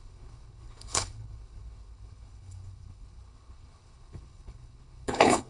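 Handling noise from soldering a power-adapter circuit board: a sharp click about half a second in and a short clatter near the end, with a low steady hum underneath. The clatter comes as the soldering iron is put down.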